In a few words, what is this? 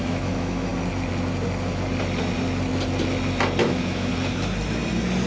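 car engine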